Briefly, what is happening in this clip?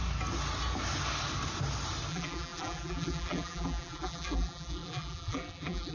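Tomato wedges, pineapple and king oyster mushrooms sizzling in oil in a stainless steel pot, with sharp clinks and scrapes as a metal tray and wooden chopsticks knock against the pot while the food is tipped in and stirred.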